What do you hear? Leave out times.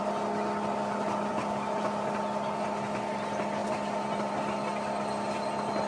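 Steady hum of a standing locomotive coupled to a coach, holding several tones without change. Late on there are a few short clicks.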